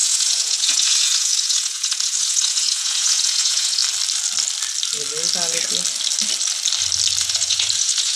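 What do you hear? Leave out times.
Egg-coated potato tikkis shallow-frying in oil in a frying pan over a medium flame: a loud, steady sizzle.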